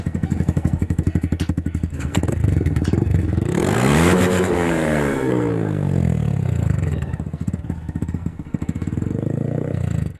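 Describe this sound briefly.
Yamaha R15M's 155 cc single-cylinder engine with an aftermarket exhaust, idling and revved on the throttle.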